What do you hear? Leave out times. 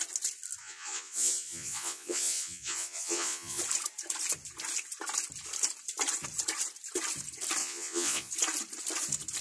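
Water splashed by hand from a bucket onto a bed of damp sawdust, a dense, irregular patter of splashes.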